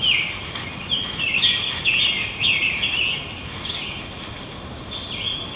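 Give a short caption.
Woodland songbirds singing, a dense run of quick chirping phrases that keeps coming and going, over a low outdoor hiss, with a few faint clicks.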